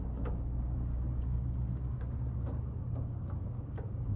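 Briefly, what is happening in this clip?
A motor vehicle engine running steadily.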